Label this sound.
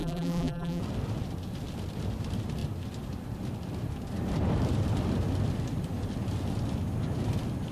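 wind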